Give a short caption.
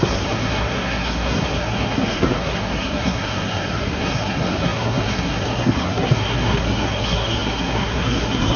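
Ride noise from on board a vehicle in motion: a steady low rumble with small rattles and knocks.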